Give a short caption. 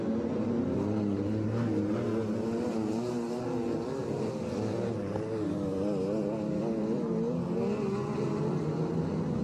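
Several wingless sprint cars racing on a dirt oval, their engine notes overlapping and rising and falling in pitch as the drivers lift and get back on the throttle through the turns.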